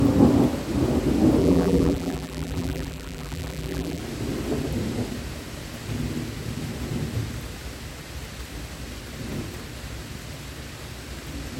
Soundscapes > Nature
Thunder rumbles twice with distant heavy rain.